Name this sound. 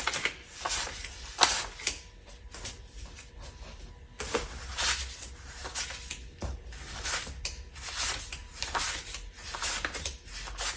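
banknotes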